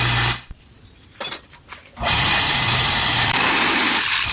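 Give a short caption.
Metal pieces clicking and clacking as they are handled on a wooden workbench.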